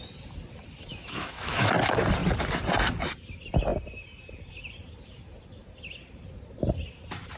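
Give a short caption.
Cardboard ammunition boxes being handled and turned over, rustling and scraping in three spells with a few sharp taps.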